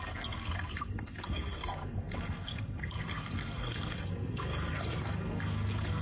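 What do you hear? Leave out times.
Milk poured from a carton into a pan of boiling tea, splashing and bubbling in the hot liquid, with a few short breaks in the pour.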